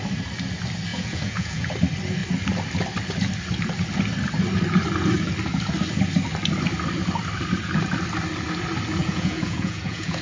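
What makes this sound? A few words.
running water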